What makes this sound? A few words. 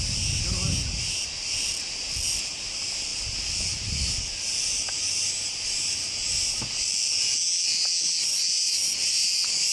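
cicada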